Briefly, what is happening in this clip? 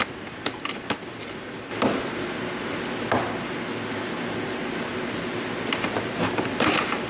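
Plastic trim-removal tool prying at a car's plastic wheel-well liner and its clips.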